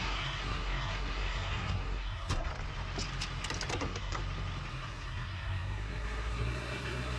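Pickup truck engine running with a steady low hum heard from the cab, its note shifting a couple of times. A few sharp clicks come about halfway through.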